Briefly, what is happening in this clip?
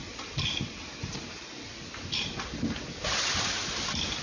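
Loose paper drywall tape being torn off a ceiling seam.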